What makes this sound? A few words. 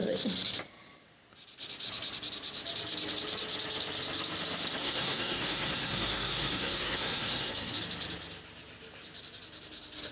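pen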